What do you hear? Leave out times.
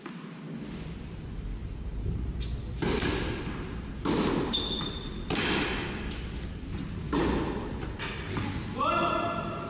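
Tennis ball knocks in a large indoor hall.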